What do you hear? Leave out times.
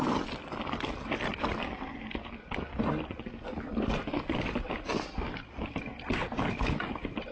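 Mountain bike descending rocky singletrack: tyres running over loose stones and rock, with frequent sharp knocks and rattles from the bike over the rough trail.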